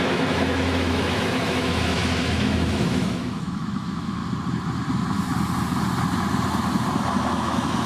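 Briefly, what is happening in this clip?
Red Uerdinger-type diesel railbus approaching and passing close by.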